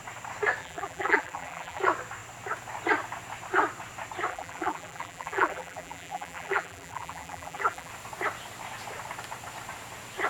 草湳, 桃米里 Puli Township - Ecological pool
Frogs chirping, Birds called
Zoom H2n MS+ XY
Nantou County, Taiwan, 3 May 2016, ~17:00